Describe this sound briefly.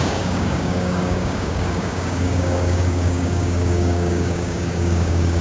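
Axial SCX6 Honcho RC crawler's electric motor and geartrain whirring steadily at crawling speed as it climbs rock, its pitch shifting with throttle.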